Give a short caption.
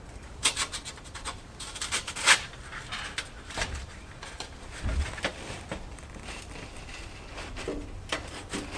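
Thin scrap-metal sheets being set into fine gravel by gloved hands as concrete form boards: gravel crunching and scraping, with scattered sharp clicks and clinks of metal.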